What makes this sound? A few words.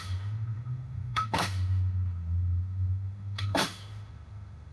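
pull-up bar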